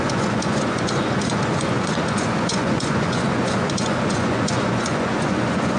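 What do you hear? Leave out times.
Light, irregular clicks and ticks of a long screwdriver turning the small screws that hold a motorcycle magneto stator plate, over a steady low hum.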